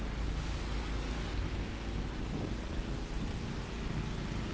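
City street traffic: vehicles running and passing, giving a steady low rumble under an even hiss.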